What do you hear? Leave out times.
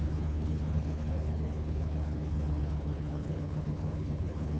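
Tour boat's engine running steadily at speed, one unchanging low pitch, over the rush of water along the hull.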